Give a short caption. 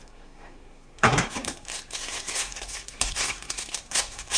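Silver foil wrapper of a Topps Tier One card pack being torn open and crinkled.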